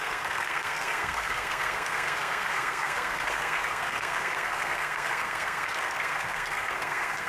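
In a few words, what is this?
audience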